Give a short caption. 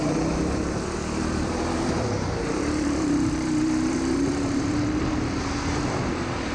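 Diesel engine of a heavily loaded cargo truck, about 40 tons of fertilizer, running hard as the truck drives off.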